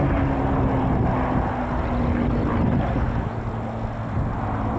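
Hawker Hurricane Mk XIIa's Packard-built Merlin V12 engine droning steadily as the fighter banks overhead in a display. The engine note slowly falls in pitch and grows a little fainter after the middle.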